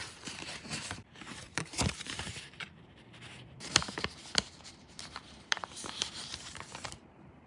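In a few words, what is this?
plastic packaging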